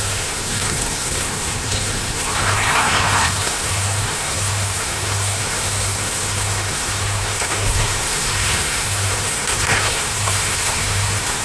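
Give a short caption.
A batch of gram-flour mixed-vegetable pakoras deep-frying in hot oil in a kadhai: a steady sizzle of bubbling oil.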